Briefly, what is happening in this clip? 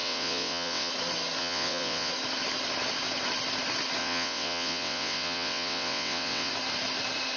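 Electric hand mixer running steadily, its beaters whisking thick cake batter in a plastic bowl.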